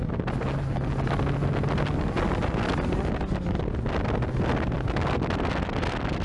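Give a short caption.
A 1992 Honda Prelude's H23A1 2.3-litre four-cylinder engine revving hard under load off-road. Its pitch falls.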